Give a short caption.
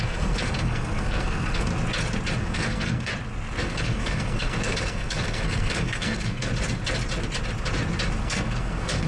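IHC 745 tractor's diesel engine running under way, heard from inside the cab as a steady low drone. Dense rattling and clattering from the cab and hitched load over the lane is mixed in.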